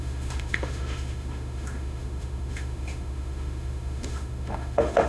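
A person drinking a hot drink from a paper cup: quiet sips, then two short gulps about five seconds in, over a low steady hum.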